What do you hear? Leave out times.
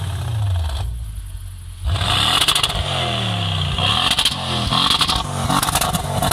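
Audi S6 C7's twin-turbo 4.0 TFSI V8 through an MG Motorsport exhaust, revved over and over.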